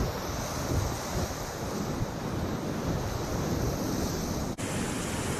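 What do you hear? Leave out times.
Loud, steady rush of high-flow class IV whitewater rapids around a packraft, with waves breaking and spray hitting the boat and camera. The noise drops out briefly a few times.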